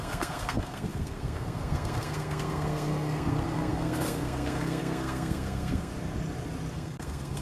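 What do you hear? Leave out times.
Two-wheel hand tractor's engine running steadily as the machine is walked down a steep slope.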